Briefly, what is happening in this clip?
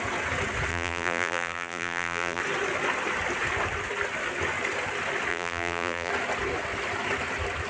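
Water splashing steadily into a concrete fish tank from an inflow pipe.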